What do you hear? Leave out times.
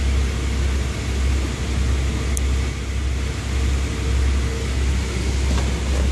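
Steady low hum and rumble with a faint steady tone that fades out.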